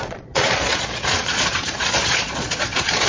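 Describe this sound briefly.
A sheet of parchment paper crinkling and rustling as it is folded and pressed by hand into a metal loaf pan.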